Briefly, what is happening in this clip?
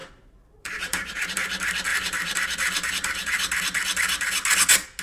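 A fine-bladed jeweller's saw cutting thin brass sheet in quick, even back-and-forth strokes as the last part of the cut is finished.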